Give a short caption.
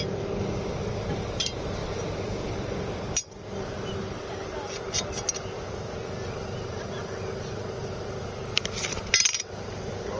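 Several brief, light metallic clinks of knives and tools being handled, over a steady background hum.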